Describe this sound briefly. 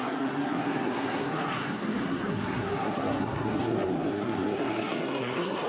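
A pack of open-wheel modified race cars running at racing speed on an oval, several engines at once, their pitches rising and falling as the cars go through the turn and past.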